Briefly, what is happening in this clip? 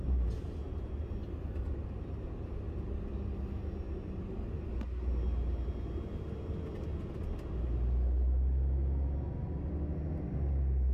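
Steady jet noise on an airport apron.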